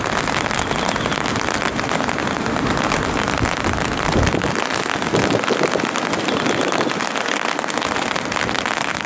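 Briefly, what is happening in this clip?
Steady rain falling and pattering on surfaces, a dense, even spatter of drops.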